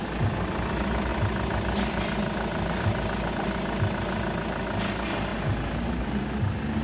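A Hyundai 2.5 CRDi four-cylinder turbo-diesel engine idling steadily with its usual diesel clatter, running evenly as an engine that tests good.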